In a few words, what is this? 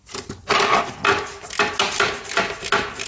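hand tools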